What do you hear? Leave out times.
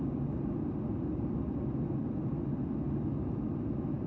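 Jet airliner cabin noise in flight: a steady, low rushing drone of engines and airflow heard from a window seat.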